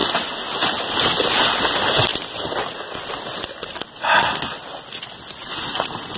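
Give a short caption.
Footsteps and rustling through forest undergrowth: dry leaf litter and twigs crackling and snapping underfoot, branches brushing past, with many sharp crackles throughout.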